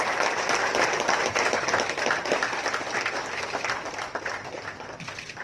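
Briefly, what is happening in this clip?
Audience applauding.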